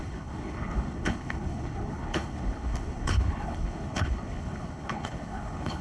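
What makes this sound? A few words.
hoe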